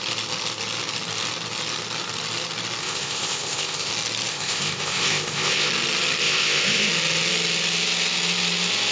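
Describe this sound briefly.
Modified two-wheel-drive pulling truck's racing engine running steadily while hooked to the sled.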